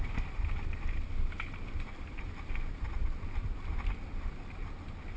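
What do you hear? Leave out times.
Wind buffeting a GoPro Hero 2's microphone and the rumble and rattle of a mountain bike riding fast down a dirt singletrack: tyres rolling over packed dirt, with a few sharper knocks over bumps.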